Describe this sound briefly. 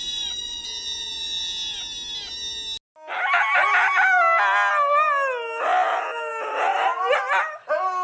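A dog howling.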